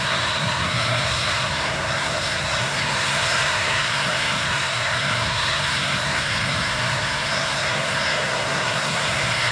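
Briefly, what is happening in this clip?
New Holland T7.290 tractor's six-cylinder diesel engine running steadily under load while pulling a Horsch Serto 12 SC seed drill, with a steady whine over the engine hum.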